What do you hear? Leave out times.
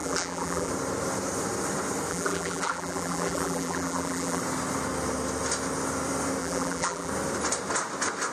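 John Deere 2154D tracked excavator running and crawling through a creek.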